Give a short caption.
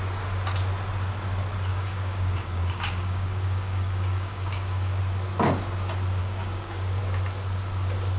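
Insects chirring steadily in a high, fine pulsing band over a low steady hum. A few sharp cracks cut through.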